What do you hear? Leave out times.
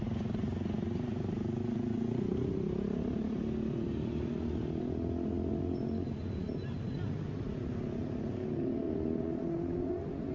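Small motorcycle engines running steadily in close traffic, their pitch wavering as the bikes ride along together, over a wash of road and wind noise.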